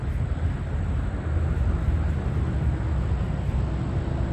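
Steady low outdoor rumble of wind and road traffic, with a faint steady hum coming in near the end.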